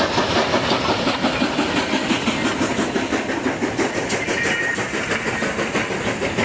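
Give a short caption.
A Durango & Silverton narrow-gauge steam locomotive, 2-8-2 No. 478, working past with its passenger cars, wheels clicking over rail joints in a steady rhythm.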